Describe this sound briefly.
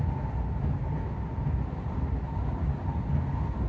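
Class 334 Juniper electric multiple unit heard from inside the passenger saloon, running at speed: a steady low rumble of wheels on rail under the drone of the traction motor cooling fans.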